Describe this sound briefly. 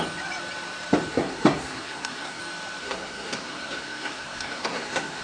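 Felt-tip sketch pen scratching against cardboard while colouring in, in a series of short, uneven strokes.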